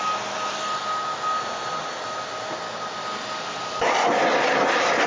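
Handheld BLO car-drying blower running, a steady rush of air with a thin motor whine, blowing water off the car's body and glass. About three and a half seconds in it turns much louder and rougher as the nozzle is aimed into a wheel.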